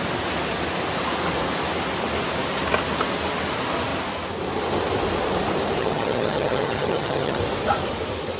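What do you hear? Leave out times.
Steady rush of river water flowing around the waders, loud and even.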